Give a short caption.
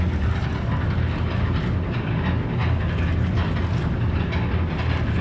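Portable cement mixer running steadily, its motor humming low as the drum turns.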